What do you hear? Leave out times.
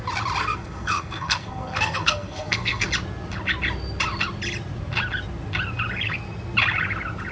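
Budgerigars chirping in a continuous stream of short, quick calls.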